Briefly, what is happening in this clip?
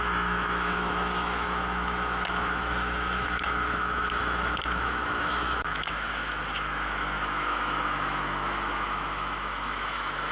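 Small fishing boat's engine running steadily under way, with a hiss of wind and water over it.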